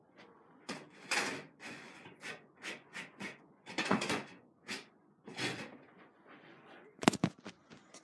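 Handling noise at a glass terrarium: a run of short rustles and clatters as hands work in and around the tank and its lid. Two sharp knocks come near the end, the second the loudest, as the phone is grabbed and picked up.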